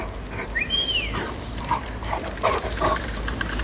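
A dog giving one short, high whine that rises and then falls, about a second in, over a low steady background rumble.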